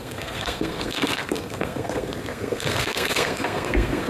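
Blue plastic wrapper of an ice-cream stick crinkling in the hands, in short scattered crackles.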